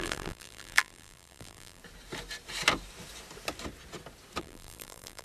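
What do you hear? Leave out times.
Clicks, taps and light rattles of a VW Touareg instrument cluster's hard plastic housing being handled and clipped back together.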